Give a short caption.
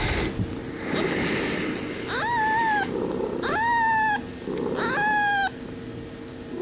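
Week-old kittens mewing.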